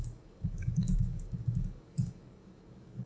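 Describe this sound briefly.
Computer keyboard typing.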